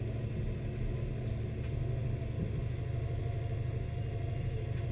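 New Holland T6030 tractor's diesel engine running steadily, heard from inside the cab as it pulls a rock picker.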